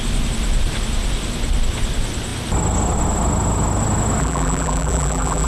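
Outdoor field ambience: insects chirring in a steady high-pitched tone over a low rumble. About three seconds in the background changes abruptly, and the insect tone becomes a smoother, continuous line.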